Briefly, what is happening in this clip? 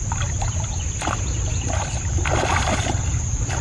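Hooked catfish splashing at the water's surface as it is played on the line.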